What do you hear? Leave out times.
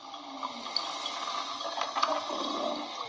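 Coffee machine running.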